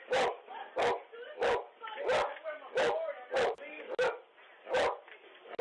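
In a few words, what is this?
dog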